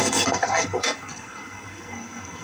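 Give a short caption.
Metal spoon clinking and scraping against a steel pot while lifting boiled eggs out of the water.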